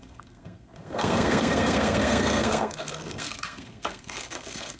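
Brother electric sewing machine running a straight stitch for just under two seconds, starting a little over a second in, as a hair weft track is sewn onto a mesh wig cap. A few light clicks follow as the work is handled.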